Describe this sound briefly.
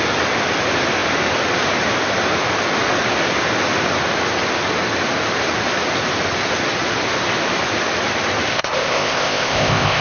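Heavy tropical downpour: a steady, even hiss of rain pelting standing water, ground and leaves.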